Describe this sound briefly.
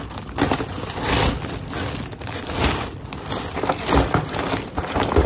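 Thin plastic shopping bags and food packaging rustling and crinkling in uneven fits and starts as groceries are pulled out and handled.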